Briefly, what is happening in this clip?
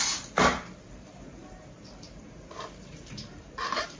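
Small glass spice jars clinking and knocked down on the countertop.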